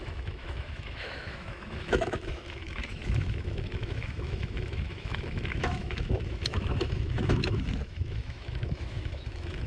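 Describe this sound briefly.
Bicycle riding over gravel and rough dirt: tyres crunching and rumbling, with sharp knocks and rattles from the bike over bumps. Wind buffets the microphone throughout.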